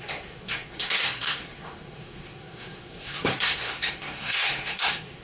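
Light clicks and clatter of hands handling loose wiring and plastic wire nuts in the metal channel of a stripped fluorescent light fixture. The sharp taps come about a second in and again several times between three and a half and five seconds in.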